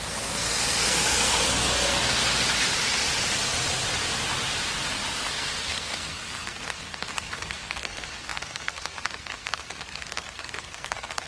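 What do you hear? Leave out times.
Steady rain falling on a street, with vehicles passing on the wet road.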